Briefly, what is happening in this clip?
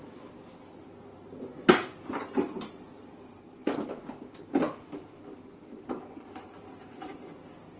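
Hard plastic parts of a Philips super-automatic coffee machine being handled as it is taken apart for cleaning, with the clear water tank pulled out.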